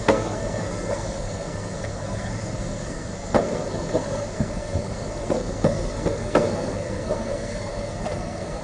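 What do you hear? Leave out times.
Fireworks heard from a distance.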